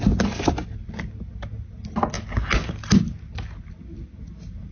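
Tarot cards being handled and laid down on a table: a scatter of light clicks and taps, with two sharper clicks about three seconds in.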